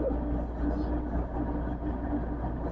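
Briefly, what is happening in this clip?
Osaka Metro Midosuji Line subway train running through a tunnel, heard from inside the front car: a steady rumble of wheels on rail with a faint steady hum.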